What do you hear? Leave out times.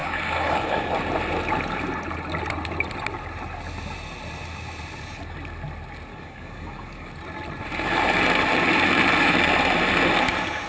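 Underwater sound picked up through a camera's waterproof housing.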